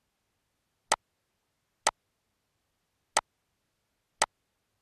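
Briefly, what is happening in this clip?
Computer mouse clicks.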